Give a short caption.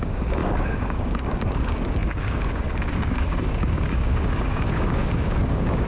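Wind buffeting the bike-mounted camera's microphone, with mountain bike tyres rolling over a dirt trail and small rattles and knocks from bumps on the descent.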